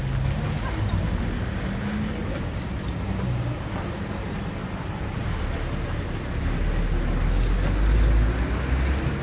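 Street traffic rumbling steadily, with a vehicle passing louder about six and a half to eight and a half seconds in.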